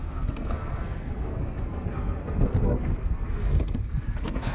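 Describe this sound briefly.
Mountain bike being ridden down a bike park trail: wind buffeting the microphone over tyre rumble on dirt, with the bike's chain and parts rattling and clicking over bumps.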